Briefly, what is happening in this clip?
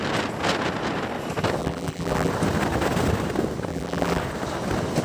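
Circar Express passenger train running at speed, heard from an open window: a steady loud rush of running noise with wind buffeting the microphone.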